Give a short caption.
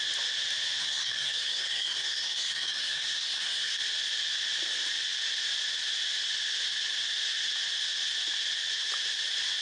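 A chorus of insects in a steady, unbroken high-pitched drone.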